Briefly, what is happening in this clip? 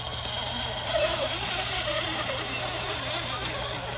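Electric motor and geared drivetrain of an RC rock crawler whining steadily as it inches up granite boulders, growing gradually louder. Faint voices talk in the background.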